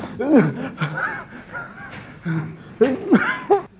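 A person's voice making several short, unclear vocal sounds that sweep up and down in pitch.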